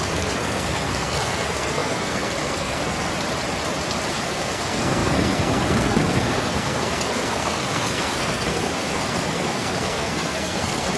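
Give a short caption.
Heavy rain pouring steadily.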